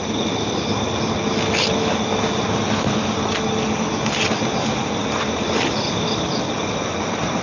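Night insects, crickets, chirring steadily in a continuous high tone. A sharp click sounds about three seconds in, with a few softer ticks before and after it.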